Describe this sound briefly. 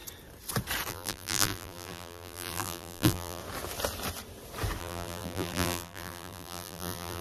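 A Canon rain cover handled and pulled over a camera and telephoto lens. A few sharp knocks and clicks come first.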